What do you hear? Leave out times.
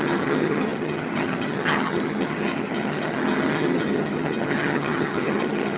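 Union Pacific freight train rolling past close by.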